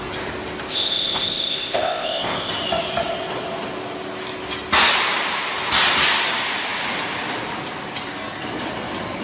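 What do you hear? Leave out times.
Sand-moulding machinery running in a foundry: a steady mechanical rumble.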